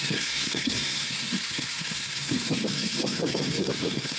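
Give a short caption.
Small electric motor and gearbox of a toy radio-controlled monster truck whining as it drives across sand on paddle tyres, the pitch shifting now and then. Wind gusts on the microphone in irregular low rumbles over it.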